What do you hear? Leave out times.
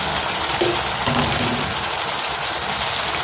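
Chicken and tomato masala sizzling steadily in oil in a frying pan.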